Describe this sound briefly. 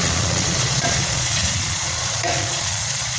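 Chopped okra frying in coconut oil in a stainless steel pan with a steady sizzle, stirred with a wooden spatula that knocks sharply against the pan several times.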